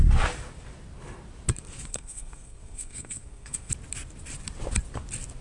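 Wind rush on the camera microphone dies away within the first second as the camera comes to a stop, followed by scattered small clicks and taps at irregular spacing: handling noise of the camera, with a hand close to the lens.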